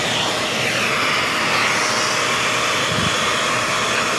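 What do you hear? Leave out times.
Dyson Cinetic Big Ball vacuum running steadily through its pet grooming tool as it is drawn through a husky's undercoat, its airflow hiss shifting slightly in tone.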